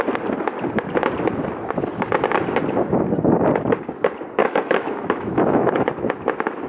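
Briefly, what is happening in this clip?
Fireworks display going off in a dense, continuous stream of cracks, pops and bangs.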